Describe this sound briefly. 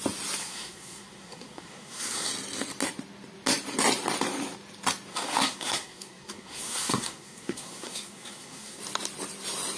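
A cardboard shipping box being handled and opened: scattered sharp clicks, scrapes and tearing of packing tape and cardboard.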